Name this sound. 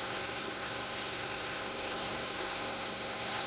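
cat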